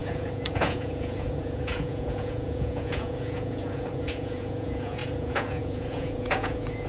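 White Knight tumble dryer running with a steady motor hum and a constant tone over a low rumble. About a dozen light clicks and taps come at irregular moments as the load tumbles in the turning drum.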